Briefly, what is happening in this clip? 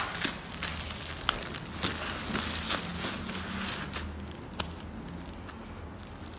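Black plastic parcel wrapping crinkling and crackling as hands press and rub over it, with scattered sharp crackles.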